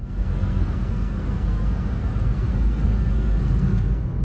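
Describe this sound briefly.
Car driving along a city street: steady low engine and road rumble from the moving car.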